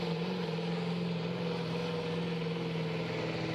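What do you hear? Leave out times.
Ford Super Duty diesel pickup's engine running at high revs on a pulling truck.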